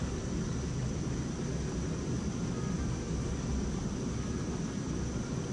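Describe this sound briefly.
Mountain stream rushing over boulders: a steady loud hiss of running water.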